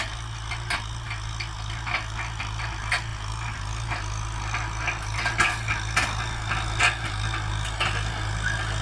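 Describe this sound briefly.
Farm tractor's diesel engine running steadily under load as it pulls a tillage implement through dry, cloddy soil.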